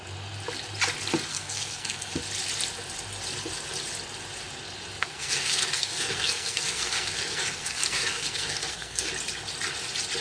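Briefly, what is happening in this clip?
Kitchen tap running into a stainless steel sink as shredded cabbage is rinsed under the stream, with a few light knocks.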